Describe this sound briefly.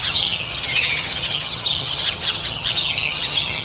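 A flock of pine siskins chattering: a continuous run of quick, high twittering chirps, over a steady low background rumble.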